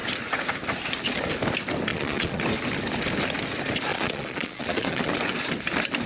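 Mountain bike rolling fast down a forest singletrack: tyres crunching over dry leaf litter and dirt, with frequent clicks and rattles from the bike over bumps and wind rushing on the microphone.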